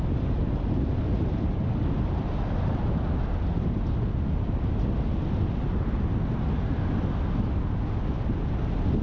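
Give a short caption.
Steady wind noise on the microphone mixed with tyre and road noise from a moving car: a loud, even rush weighted to the low end.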